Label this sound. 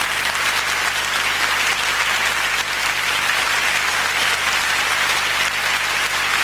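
applause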